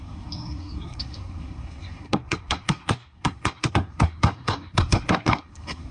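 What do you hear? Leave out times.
Runs of quick, evenly spaced clicks from hand work at a bench.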